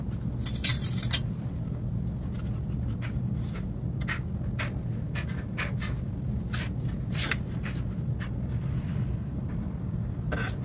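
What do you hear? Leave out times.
Light clicks and scrapes of a probe thermometer and spoon against a stainless steel pot of melting wax.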